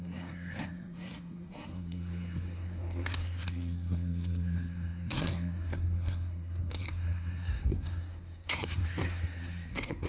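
Rock samples being handled in gloved hands: scattered clicks and scrapes of rock on rock and on gravel, a little louder around the middle and past two-thirds of the way in. Underneath runs a steady low hum.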